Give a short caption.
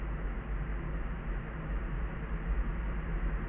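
Layered sleep noise: a steady, muffled hiss weighted heavily toward the deep bass, with nothing in the highs.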